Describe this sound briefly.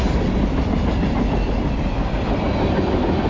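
Freight train of tank cars and gondolas rolling past close by: a steady rumble of wheels clicking over the rail joints, with a few brief squeals from the wheels.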